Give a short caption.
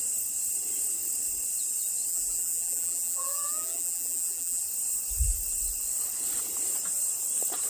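Steady high-pitched insect chorus.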